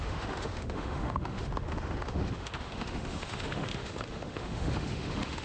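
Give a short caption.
Wind buffeting the microphone and sled runners scraping over the snowy track during a fast sled ride downhill, with scattered small clicks and rattles.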